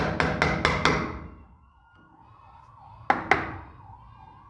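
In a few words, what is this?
hammer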